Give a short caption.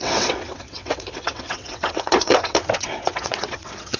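Close-miked eating of Buldak spicy stir-fried instant noodles, played back sped up: a run of quick chewing and mouth sounds.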